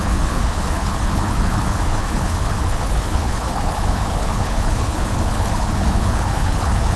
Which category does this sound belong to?
Soundscapes > Nature